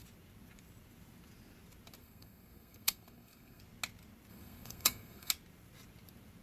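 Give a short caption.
A metal pry tool clicking against the plastic housing and circuit board of a Palm IIIxe PDA as the board is levered at its clips: light scattered ticks.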